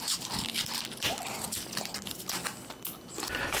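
Waxed paper cup being torn and peeled off a cured silicone rubber mold: faint paper crackling with a few sharp snaps.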